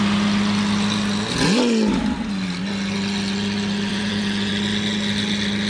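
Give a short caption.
Lamborghini Aventador LP700-4's V12 idling through a straight-piped Capristo exhaust.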